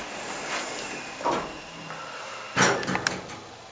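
Elevator cab doors sliding shut with a soft whoosh, then a sharp clunk about three seconds in with a couple of lighter clicks after it.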